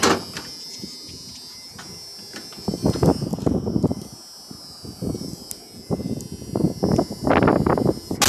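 A pickup truck's driver door is opened with a couple of knocks. A steady high door-open warning tone sounds while it stands open, and wind gusts buffet the microphone in rough bursts. Near the end the door slams shut with a loud thump, and the tone stops just before it.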